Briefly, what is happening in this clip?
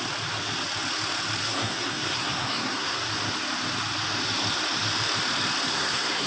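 Heavy diesel engine noise running steadily, growing gradually louder as a loaded logging truck comes down the dirt road toward the microphone.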